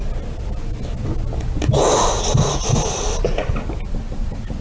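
Steady low hum and hiss of the microphone's noise floor, with one breathy exhale close to the microphone about two seconds in and a few soft knocks around it.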